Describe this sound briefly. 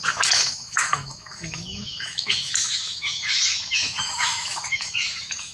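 Outdoor ambience: short chirps and squeaks over a steady high drone, with a few sharp clicks and rustles of dry leaves and twigs as the monkeys move about.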